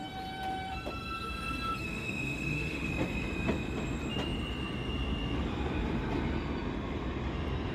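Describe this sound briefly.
R160A subway train pulling out of the station.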